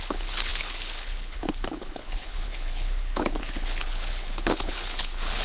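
Dry leaves and grass crackling and rustling as fallen fruit is picked up by hand from the leaf litter, with a few sharper clicks scattered through.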